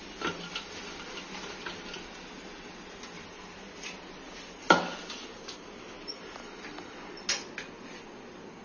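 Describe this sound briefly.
Metal skimmer clinking against a steel karahi and a steel mixing bowl as fried potato chips are scooped out of the oil and tipped into the bowl. There are a few sharp clinks.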